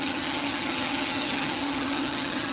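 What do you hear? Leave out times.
Handheld rug tufting gun running continuously, its needle punching yarn rapidly through the backing cloth: a loud, steady mechanical buzz.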